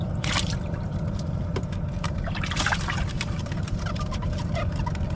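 Water splashing and trickling, with many short irregular clicks and knocks, over a steady low rumble.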